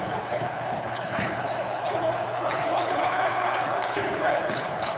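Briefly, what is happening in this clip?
Live basketball game sound on an indoor court: the ball bouncing on the hardwood, with many short knocks, among indistinct voices of players and others in the arena.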